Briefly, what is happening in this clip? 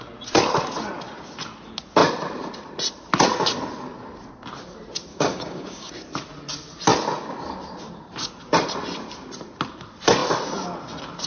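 Tennis rally on an indoor hard court.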